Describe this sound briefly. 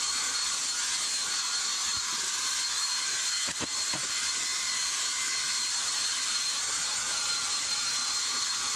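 A drill spinning a carpet brush scrubs car carpet with a steady hiss and a thin high whine.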